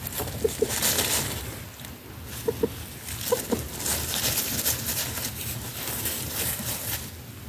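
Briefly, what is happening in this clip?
Chickens clucking while foraging.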